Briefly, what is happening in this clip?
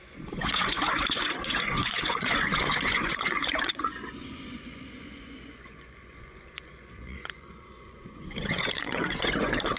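Scuba diver breathing through a regulator underwater.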